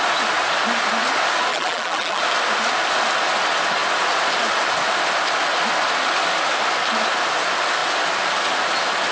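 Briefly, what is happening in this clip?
Steady heavy rain from a rainstorm, falling and splashing into standing water and onto wet grass.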